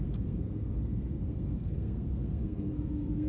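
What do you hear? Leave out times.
Steady cabin noise inside an Airbus A321neo airliner descending to land: an even, low rush of airflow and engine noise with no change in level.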